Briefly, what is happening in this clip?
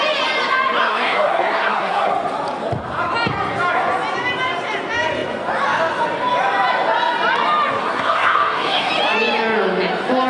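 Many voices talking at once, a steady overlapping chatter of a crowd echoing in a large sports hall.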